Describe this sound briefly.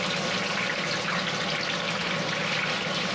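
Food deep-frying in hot oil: a steady sizzle with scattered small crackles, over a faint low hum.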